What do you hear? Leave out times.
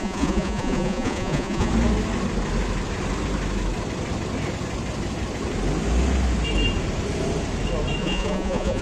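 Busy street ambience: indistinct voices and motor-vehicle noise.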